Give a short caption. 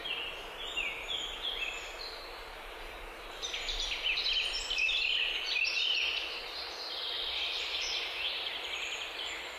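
Songbirds singing: a dense run of quick, high chirps and trills from several birds at once, busier in stretches, over a faint steady background hiss.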